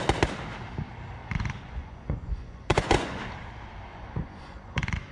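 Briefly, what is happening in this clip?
Aerial fireworks going off.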